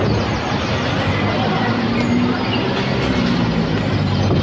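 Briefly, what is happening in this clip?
Outdoor ambience.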